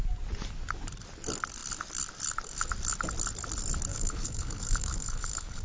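Small wakasagi fishing reel winding in line: a rapid run of mechanical clicks with a high whirr, starting about a second in and stopping just before the end.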